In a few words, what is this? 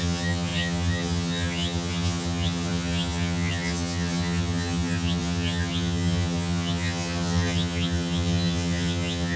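bird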